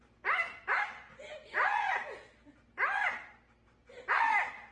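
Siberian husky screaming in a human-like way: five calls, two short ones and then longer ones that arch up and down in pitch. It is a scared dog's protest at being led out of the grooming tub.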